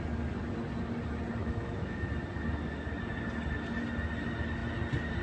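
Steady rumble of a passenger train standing at the platform with its doors open, joined about two seconds in by a high steady whine.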